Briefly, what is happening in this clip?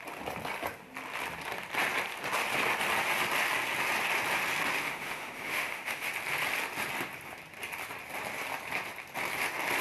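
Plastic courier mailer bags crinkling and rustling as a parcel is handled and opened, with irregular small crackles.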